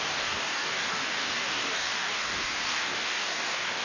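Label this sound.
firecrackers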